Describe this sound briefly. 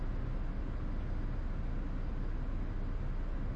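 City bus running, its engine and road noise heard from inside the bus as a steady low rumble.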